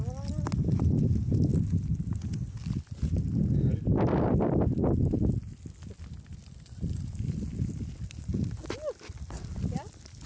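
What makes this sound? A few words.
voices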